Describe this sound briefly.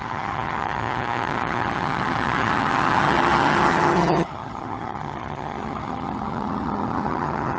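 Toyota GR Supra 2.0's turbocharged 2.0-litre inline-four engine and exhaust as the car drives past in several shots, the engine note swelling as it approaches and fading as it pulls away, with the sound jumping abruptly at each cut.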